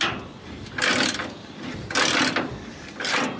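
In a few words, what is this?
ratchet wrench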